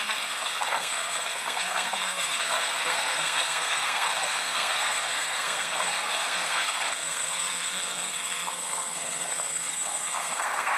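A steady rushing noise with a faint high whine, playing from the soundtrack of the projected video and heard through the room. It changes character about six and a half seconds in and drops a little near the end.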